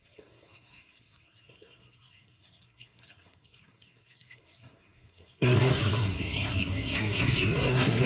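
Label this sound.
chickens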